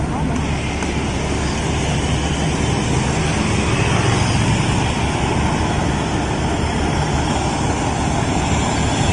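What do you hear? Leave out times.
Large diesel coach engines idling, a steady low hum, with voices in the background.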